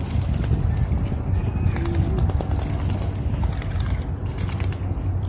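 Wind rumbling against the microphone, with scattered light clicks and a short bird call about one and a half seconds in.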